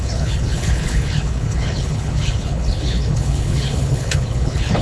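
Outdoor background: a steady low rumble with faint, scattered bird chirps, and one sharp click a little past four seconds in.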